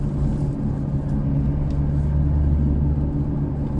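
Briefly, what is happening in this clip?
Toyota Hilux pickup on the move, heard from inside the cab: a steady low rumble of engine and road noise that swells and eases several times, with a few faint ticks.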